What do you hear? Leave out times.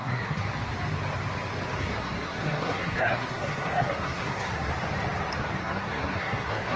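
Steady background noise of road traffic.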